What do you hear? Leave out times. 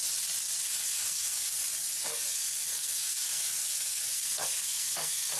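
Beef cubes sizzling steadily in a hot pan, with a few sharp knocks and scrapes as a utensil stirs them against the pan.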